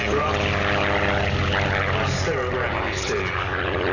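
Miles Magister's de Havilland Gipsy Major four-cylinder engine and propeller running steadily at low power as the aircraft taxis on the grass.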